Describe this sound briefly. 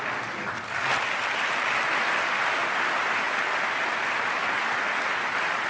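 Large crowd applauding, a steady dense clapping.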